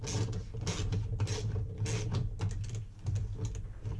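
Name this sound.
hand tools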